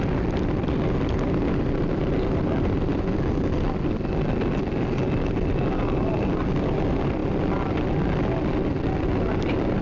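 New York City subway 4 train running through a tunnel, heard from inside the car: a loud, steady rumble of wheels on rail, with a faint thin whine at times and a few light clicks.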